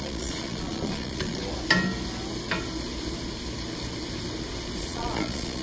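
Stir-fry of conch meat and mushrooms sizzling in a stainless steel pan as it is turned with a wooden spatula, with a few sharp knocks of the spatula on the pan, the loudest about one and a half seconds in.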